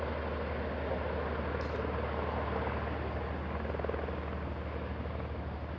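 Steady low drone of a passenger vessel's engines heard from its deck, with a broad rushing noise over it.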